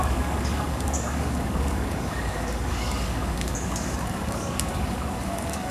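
Charcoal fire in a metal fire pit burning with a steady rush and a few sharp crackles, the clearest about four and a half seconds in. Birds call in the background, with one clear call about two and a half seconds in.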